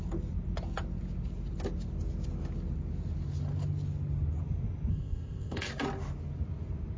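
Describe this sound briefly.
An engine running steadily at idle.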